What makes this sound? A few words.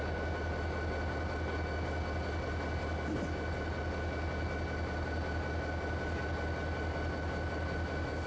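diesel locomotive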